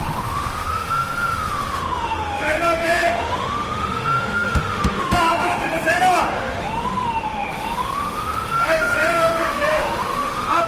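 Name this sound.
siren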